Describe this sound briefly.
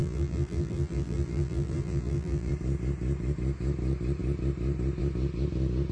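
Yamaha YZF-R6's inline-four engine through a Hindle aftermarket exhaust.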